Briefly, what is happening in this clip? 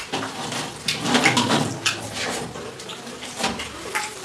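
Wet, irregular smacking and squishing of eating by hand: fingers mixing and scooping rice and gravy on a steel plate, and a mouthful being chewed.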